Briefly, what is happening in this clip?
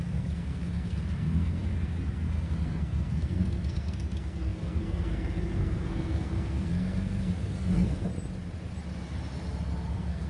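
Low engine rumble from a tuned, twin-piped VW Golf Mk1 rolling past at walking pace.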